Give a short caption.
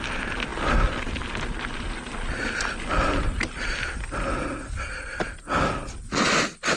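Mountain bike ridden on a dirt trail.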